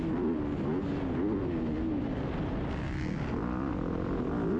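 Dirt bike engine revving up and down, its pitch rising and falling again and again as the throttle opens and closes.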